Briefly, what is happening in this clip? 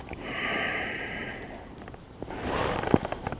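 A person sniffing and breathing hard close to the microphone, in four separate breaths.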